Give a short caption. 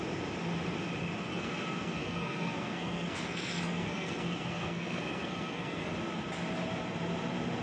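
Taiwan Railways Puyuma Express, a TEMU2000 tilting electric multiple unit, pulling out of an underground platform, its running noise growing louder as it gathers speed. A steady low hum runs under the rumble, with a few faint clicks.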